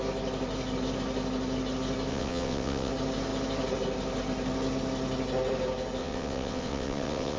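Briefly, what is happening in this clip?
Boom truck engine idling.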